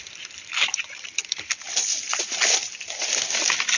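Irregular rustling and crackling of forest undergrowth as someone moves through it, with scattered sharp snaps.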